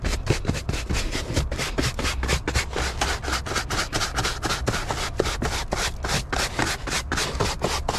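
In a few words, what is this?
hand brush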